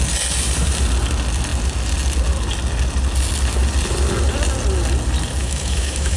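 Chicken pieces sizzling on a barbecue grill, a steady hiss with a sharper, louder crackle about half a second in and a low rumble underneath.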